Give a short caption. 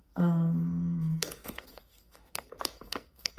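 Plastic retail packaging of an eye cream crinkling and crackling as it is handled.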